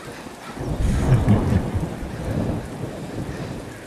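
Steady rain with a rolling rumble of thunder that swells about a second in and slowly dies away.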